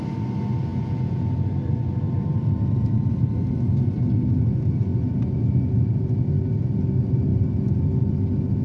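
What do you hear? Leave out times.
Boeing 757-200 jet engines running at taxi power, heard inside the cabin beside the wing.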